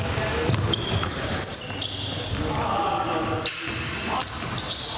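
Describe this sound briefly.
Basketball dribbled on a hardwood gym floor amid players' voices and calls, with the echo of a large gymnasium.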